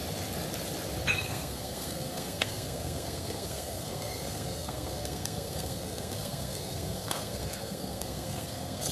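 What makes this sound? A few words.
frying food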